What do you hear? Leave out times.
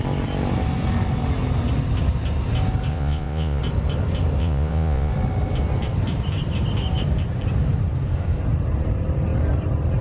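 Avro RJ85's four Honeywell LF507 turbofan engines running as the jet taxis and turns onto the runway.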